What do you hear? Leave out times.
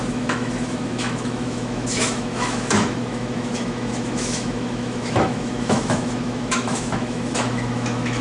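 Scattered knocks and clatters of plastic buckets and metal ingredient bins being handled while glaze powders are weighed out.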